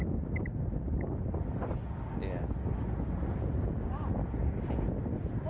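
Wind buffeting the microphone, a loud, steady low rumble, with brief faint bits of voice in it.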